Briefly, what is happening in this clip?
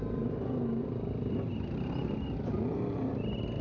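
Motorcycle engine running as the bike rides off among a group of other motorcycles, its pitch rising and falling, over a heavy low rumble.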